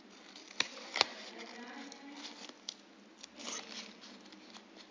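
Small scissors cutting a nail slider-decal sheet: two sharp snips about half a second in, then softer rustling of the sheet near four seconds.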